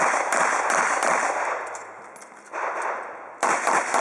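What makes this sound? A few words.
revolver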